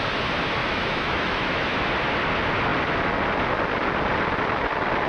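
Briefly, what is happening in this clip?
Loud, steady rush of air over an on-board camera on a Multiplex FunJet Ultra 2 electric pusher jet in fast flight, with a faint steady whine from the motor and propeller.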